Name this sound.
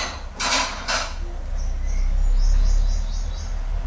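dishes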